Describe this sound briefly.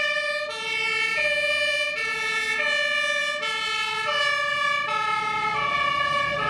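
Two-tone sirens (Martinshorn) of German fire engines, alternating steadily between a low and a high note, with two sirens overlapping out of step, over the trucks' engines.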